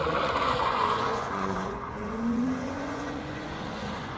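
BMW drift car sliding sideways. Its engine revs up and down as the tyres squeal and scrub across the asphalt.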